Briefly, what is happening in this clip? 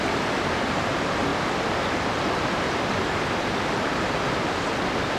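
Steady rush of a shallow, rocky river running over stones and riffles.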